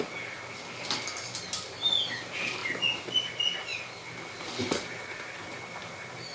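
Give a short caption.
Chocolate cake batter being stirred by hand in a plastic bowl: irregular scrapes and knocks of the utensil against the bowl.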